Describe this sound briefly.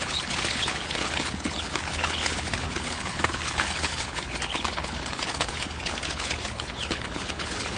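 A brood of Muscovy ducklings peeping, many short high peeps overlapping one another.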